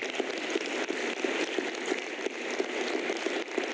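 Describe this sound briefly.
Steady applause from a roomful of members of parliament clapping.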